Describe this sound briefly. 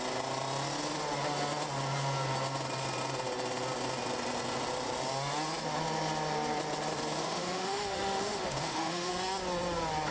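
125cc KZ shifter kart's two-stroke engine at race speed. Its pitch repeatedly climbs and falls as it is worked through the six-speed gearbox into and out of the corners.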